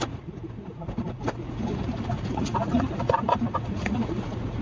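Bird calls in the background, with a handful of sharp clicks or knocks spread through it, the loudest about three and a half seconds in.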